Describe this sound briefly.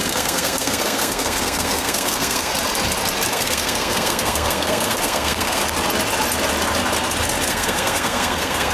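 O gauge model train running steadily on the layout's track: a continuous mechanical running noise of motor and wheels on rail.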